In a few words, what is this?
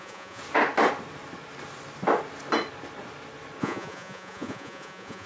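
engine valve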